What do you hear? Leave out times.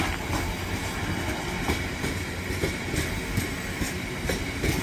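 A train running through the station, its wheels clicking over rail joints and points over a low rumble, with a steady high whine.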